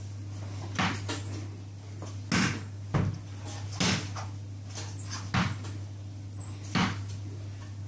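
Cricket bat striking a ball in repeated practice strokes: five sharp knocks about one and a half seconds apart, with lighter taps between them.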